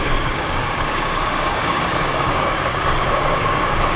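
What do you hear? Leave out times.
Motor vehicle running steadily, a continuous engine and road noise with a constant drone and no distinct events.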